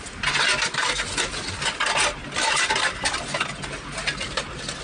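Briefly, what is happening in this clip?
Thin galvanized sheet-steel panels and hand tools clinking, knocking and scraping on a workbench while a small box enclosure is bent and fitted together by hand: irregular metallic clatters and scrapes, over a faint steady low hum.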